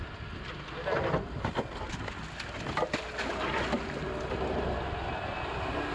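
Doosan 140W wheeled excavator's diesel engine running under load while the bucket digs into a dirt bank, with several scrapes and knocks of the bucket against earth and rock between about one and three and a half seconds in. Wind buffets the microphone.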